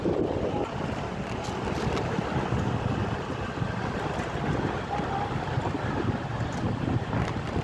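Wind rushing over the microphone of a moving motorcycle, steady throughout, over the low running of the engine and surrounding traffic.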